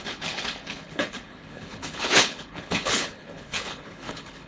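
Paper and cardboard gift packaging rustling and crinkling as it is handled: an irregular run of short crackles, the loudest about two and a half seconds in.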